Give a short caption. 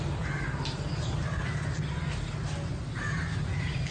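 Birds calling.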